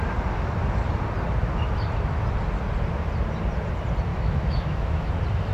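Steady low outdoor rumble, like distant traffic, with a few faint, short high bird chirps scattered through it.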